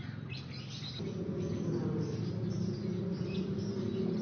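Small birds chirping, and from about a second in a motor vehicle engine hum that grows steadily louder.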